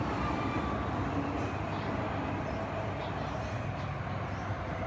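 Interior running noise of an MTR Tsuen Wan Line M-Train in a tunnel: a steady rumble of wheels on rail with a faint motor whine, easing slightly in loudness as the train nears a station.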